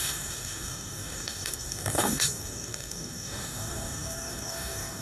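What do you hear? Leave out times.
Leaves rustling and a few small clicks.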